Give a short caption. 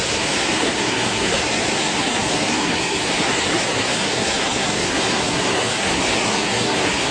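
Kicking Horse River whitewater rushing loud and steady as it churns through a narrow rock channel.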